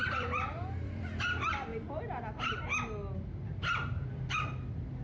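Small dog yelping and barking repeatedly while being handled: about ten short, high-pitched yelps, often in quick pairs.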